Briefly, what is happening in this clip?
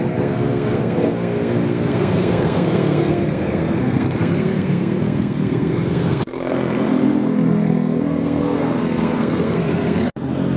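Motorcycles and scooters passing close by on a road, engines running with some revving, heard in several short clips joined by abrupt cuts.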